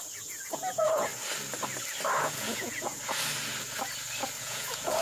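Chickens clucking, with short calls scattered throughout.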